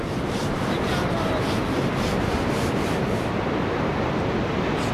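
Steady wind noise on the microphone over the wash of surf, with a light, regular scuffing about three times a second for the first few seconds.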